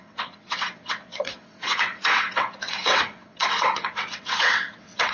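Irregular plastic clicks, taps and scrapes of hands working at a ceiling pendant light fitting.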